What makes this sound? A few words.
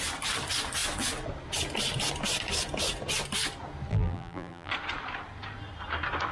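window film tool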